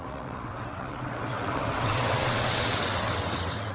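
A car passing on a wet street: the hiss of its tyres on the rain-soaked pavement swells to a peak about two and a half seconds in and then fades away, a drawn-out hiss that sounds like the word "yes".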